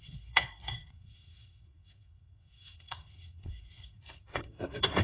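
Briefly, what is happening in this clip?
Metal spoon clinking and scraping against a ceramic bowl as sugar is spooned and shaken from a paper bag into a dry mix of chili flakes and chopped green onion.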